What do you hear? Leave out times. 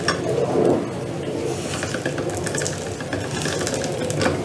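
Hand-cranked LEM vertical sausage stuffer being turned to push sausage meat into a casing: a quiet run of irregular small clicks and ticks, with a few louder knocks among them.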